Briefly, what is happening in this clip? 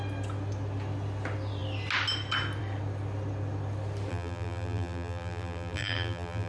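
Light clinks of kitchen dishes or utensils.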